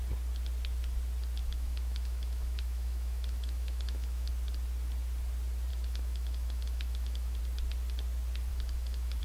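Light, irregular clicks of thumbs typing on a smartphone touchscreen, several a second with a short pause midway, over a steady low electrical hum.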